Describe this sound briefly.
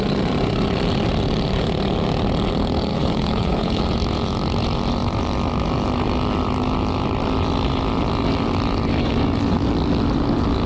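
Four-stroke kart engines at racing speed, heard from on board the narrator's Briggs & Stratton LO206 kart: a steady, loud engine note with other karts' engines around it and wind rumble on the microphone.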